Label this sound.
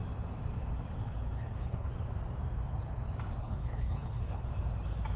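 songbird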